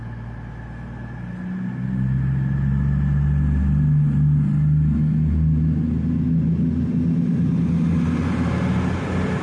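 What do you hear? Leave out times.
CrossCountry Voyager diesel multiple unit's underfloor diesel engines running hard with a low throb as the train moves through the station, joined by wheel and rail noise.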